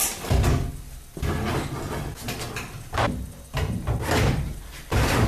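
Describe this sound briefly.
A wooden drawer being fitted onto metal telescopic drawer slides and pushed in and out of a cabinet: a series of knocks and clatters.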